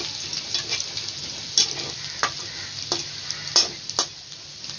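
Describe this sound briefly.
Chopped ginger and garlic sizzling in hot oil in a kadai as they are sautéed and stirred with a spatula: a steady crackling hiss.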